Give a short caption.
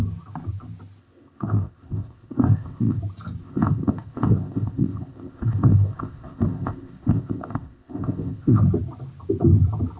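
Wind buffeting the microphone and choppy water knocking against a small fishing boat, heard as a run of irregular low thuds.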